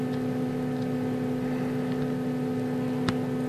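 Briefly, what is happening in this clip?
Steady electrical hum made of several fixed tones, with a few faint sharp ticks spread through it, as an IC's pins are hand-soldered with a soldering iron.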